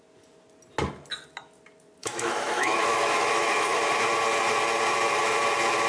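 A clunk about half a second in, then a KitchenAid Artisan tilt-head stand mixer's motor starts about two seconds in, rising for half a second and then running steadily with a whine. Its flat beater is creaming butter, sugar and peanut butter in the steel bowl.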